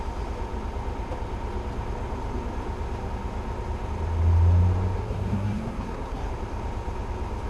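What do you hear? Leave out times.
Detroit Diesel 6-71 two-stroke diesel engine of a 1948 GMC Silversides bus running while the bus is driven, heard from the driver's cab as a steady low rumble.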